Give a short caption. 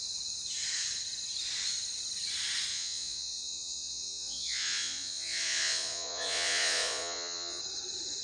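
Chorus of crickets and other insects: a steady high-pitched trill.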